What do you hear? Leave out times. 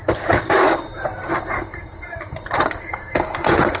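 A cardboard figure box having its tape seal scraped and slit open with a small hand tool instead of scissors, in a series of short, irregular scratchy bursts with handling of the box between them.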